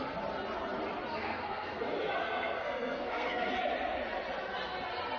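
Many voices chattering at once, talking over each other, with the echo of a large sports hall.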